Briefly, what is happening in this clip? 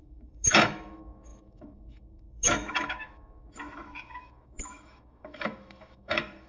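Cast-iron parts of a Harman Mark I coal stove's lower door and round draft control being handled. There are a series of ringing metal clanks and scrapes.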